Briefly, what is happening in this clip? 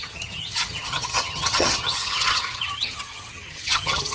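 Birds chirping, with a long run of short, quickly repeated calls over faint outdoor ambience, and a few light clicks and crunches.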